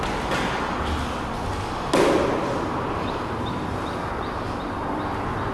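A single sharp knock or thud about one and a half seconds in, ringing briefly in a reverberant space, over steady background noise; a few faint high chirps follow near the middle.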